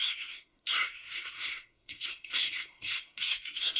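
Metal fork scraping back and forth across the bottom of a preheated Lodge cast iron skillet, spreading a drop of oil. It makes a run of short scraping strokes, about two to three a second.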